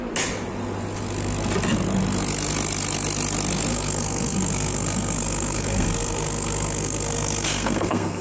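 Hot air rework gun blowing a steady hiss of hot air onto a surface-mount resistor to melt its solder and lift it off the board. The air stops about seven and a half seconds in, and a few light clicks follow.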